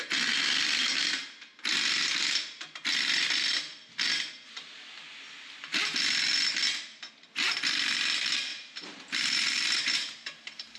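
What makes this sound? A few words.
impact wrench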